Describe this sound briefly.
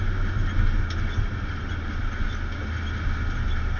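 Drift car's engine running at low, steady revs, heard inside the cabin as a low hum.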